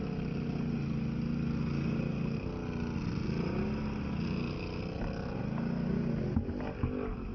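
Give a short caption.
Off-road vehicle engine running and revving, its pitch rising and falling repeatedly as the throttle is worked.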